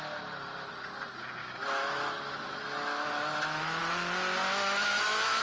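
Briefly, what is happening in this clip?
Naturally aspirated Alfa Romeo race car engine, heard from inside the cabin, revving hard. Its pitch climbs steadily through the gears and drops sharply on each lift or downshift, several times over.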